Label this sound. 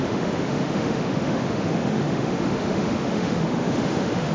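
ocean surf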